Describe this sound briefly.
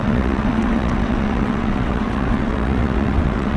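Railway station ambience: a steady electric hum from trains and equipment standing in the station.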